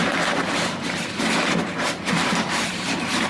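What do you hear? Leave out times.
Fresh Eucalyptus pulverulenta (silver-leaf mountain gum) leaves rustling with a scratchy, irregular crackle as hands cram and press them down into a stainless steel pressure cooker pot.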